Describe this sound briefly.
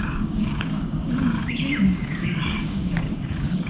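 Orange-and-white cat purring steadily while its head is stroked, a low continuous rumble of a relaxed, contented cat.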